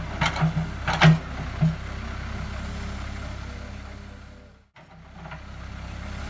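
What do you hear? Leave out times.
Diesel engine of a JCB 3CX backhoe loader running steadily while it grades a dirt road.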